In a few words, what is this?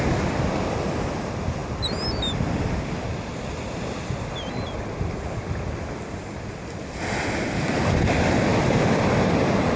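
surf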